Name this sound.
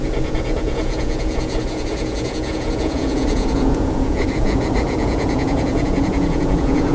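colored pencil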